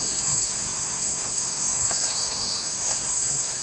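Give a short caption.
Steady chorus of insects, cricket-like, trilling continuously at a high pitch.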